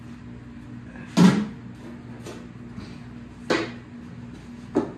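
Four short, sharp knocks and clacks over a steady low hum, the loudest about one and a half seconds in.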